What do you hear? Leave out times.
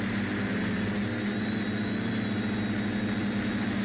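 TBS Discovery quadcopter's electric motors and propellers buzzing loudly in flight, the hum wavering up and down in pitch as the throttle changes, with a steady high whine above it.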